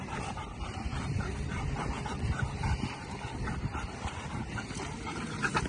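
Rottweilers panting and whining with excitement as they wait for a ball to be thrown.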